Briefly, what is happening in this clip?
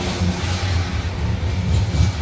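Open-top hopper cars of a CSX freight train rolling past close by on a bridge: a steady rumble of steel wheels on rail with some clickety-clack.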